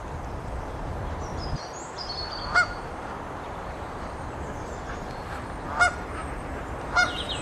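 A goose honking three times, short loud calls a few seconds apart, with smaller birds chirping high and thin over a steady background noise.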